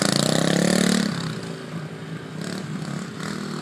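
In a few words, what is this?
dirt bike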